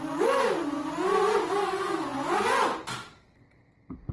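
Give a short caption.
A small 180-size FPV racing quadcopter's brushless motors and propellers buzzing as it flies low.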